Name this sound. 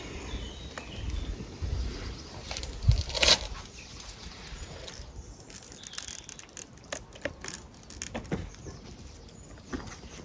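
ambience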